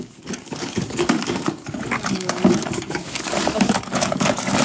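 Loose plastic PVC and copper pipe fittings clattering and clinking in a plumber's toolbox as a hand rummages through them, in a steady run of short knocks and rattles.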